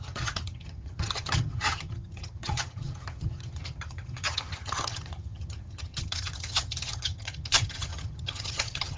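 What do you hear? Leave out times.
Foil trading-card packs crinkling and rustling as they are handled and pulled from a Donruss Basketball box.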